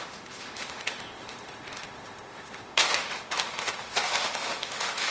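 Plastic packaging bag crinkling as it is handled. It is faint at first, then loud and continuous from about three seconds in.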